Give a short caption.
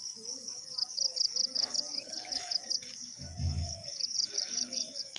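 Insects trilling steadily, a high-pitched, fast-pulsing chirr.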